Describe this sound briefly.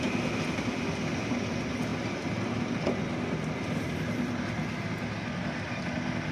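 Steady rushing noise of a lit gas stove burner under a steamer pot, with a low hum underneath.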